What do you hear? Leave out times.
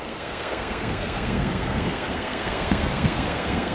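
Sea surf washing on the shore, with wind buffeting the microphone in gusts.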